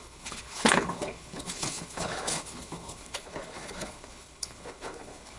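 Hands handling foam model-airplane parts: a few short rustling scrapes and small clicks as a wheel fairing is held and pressed into place, the loudest a little over half a second in and again near the end.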